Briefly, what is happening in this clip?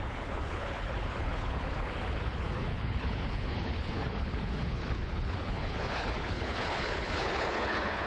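Boeing 777 jet airliner landing.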